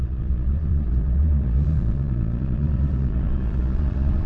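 Cab interior of a 2001 Ford F250 pickup pulling away: steady low engine and drivetrain rumble, a little stronger from about a second in, on a driveshaft freshly fitted with new U-joints.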